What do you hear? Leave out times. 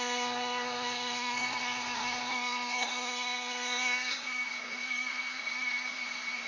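Table-mounted router running with a steady whine as its Freud lock miter bit cuts a test profile along a hardwood board fed flat on the table.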